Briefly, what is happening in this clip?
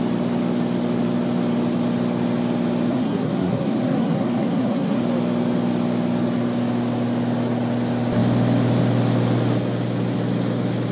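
Beechcraft Bonanza's piston engine and propeller droning steadily in cruise, heard inside the cabin.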